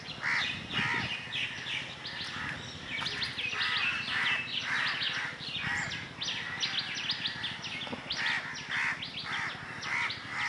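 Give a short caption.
A dense chorus of birds chirping and calling, with rapid short calls overlapping all the way through and some harsher calls among them.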